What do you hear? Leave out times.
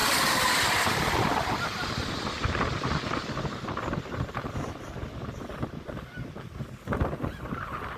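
Twin-engine jet airliner on landing approach with its gear down, passing low overhead. The engine roar.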